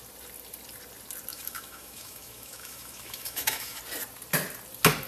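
Eggs frying in a nonstick pan with a faint, steady sizzle. A few sharp knocks come near the end, the loudest about four and a half seconds in, as the next egg is cracked on the pan.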